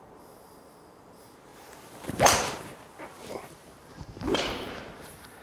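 A golf hybrid club swung at a ball: a swish that ends in a sharp strike about two seconds in, then a second, quieter swish about two seconds later.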